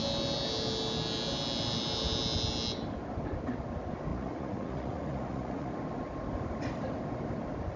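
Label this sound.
departure bell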